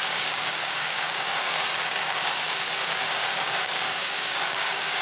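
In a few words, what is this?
MIG welder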